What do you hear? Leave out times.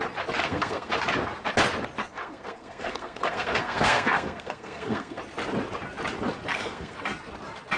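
Household objects rattling, clicking and knocking as the room shakes in an earthquake.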